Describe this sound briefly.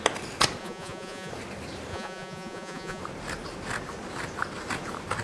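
Knife carving a birch kuksa handle: short slicing cuts shaving the wood.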